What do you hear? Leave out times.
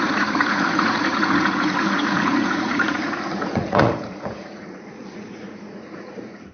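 Daewoo DWD-FT1013 front-loading washing machine taking in water through its detergent dispenser drawer.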